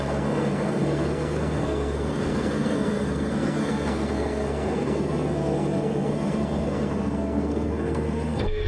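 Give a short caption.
Skid steer engine running steadily while its bucket pours out water and mud with a sloshing splash.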